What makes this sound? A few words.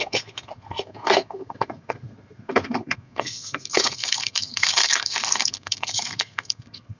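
foil wrapper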